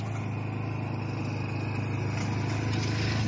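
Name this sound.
ATV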